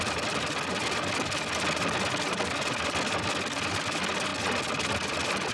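Loud, steady, harsh noise with a rough rumbling texture and no clear notes: heavily distorted, effect-processed audio.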